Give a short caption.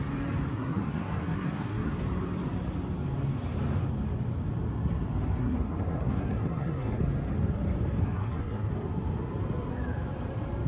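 Steady low rumble of the PeopleMover ride car running along its elevated track.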